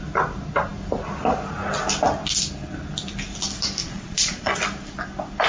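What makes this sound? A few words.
candy wrapper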